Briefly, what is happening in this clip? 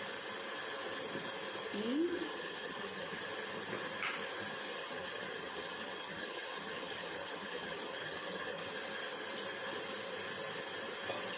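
KitchenAid stand mixer running steadily at a medium speed, mixing cake batter, with a steady hissing whir.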